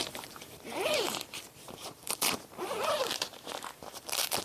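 Oliezi AirTent 60 Lite's fabric rustling and crinkling as it is handled, with a few sharp clicks, two of them close together about two and a half seconds in and two more near the end.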